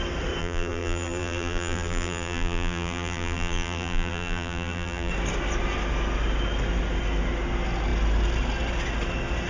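Passenger train coaches rolling slowly past, a steady low rumble of steel wheels on rail, with faint high wheel squeals a few times.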